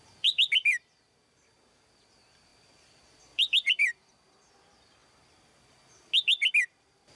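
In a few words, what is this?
bulbul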